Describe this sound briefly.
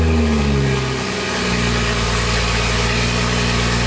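2021 BMW M340i's turbocharged 3.0-litre inline-six cold-starting: the revs flare up and settle to a fast idle.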